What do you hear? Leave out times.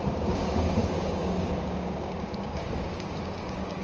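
Sheffield Supertram Siemens-Duewag articulated tram running past close by, a steady rumble with hiss from the wet track and road, slowly fading as it draws away.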